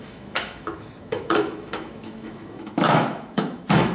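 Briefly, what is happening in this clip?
Dishes and food containers being set down and handled on a glass-topped dining table: a series of knocks and clatters.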